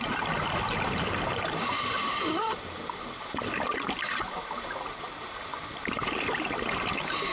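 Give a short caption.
Scuba diver's breathing through a regulator underwater.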